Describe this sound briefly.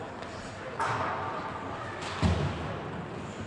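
Ice hockey play on an indoor rink.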